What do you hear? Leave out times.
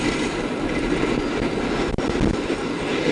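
Skis sliding and turning on groomed, packed snow at speed.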